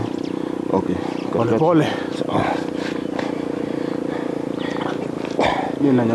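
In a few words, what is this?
human voice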